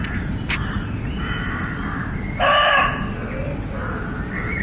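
A muntjac deer barking in woodland: one short, harsh bark about two and a half seconds in that sounds like a dog barking.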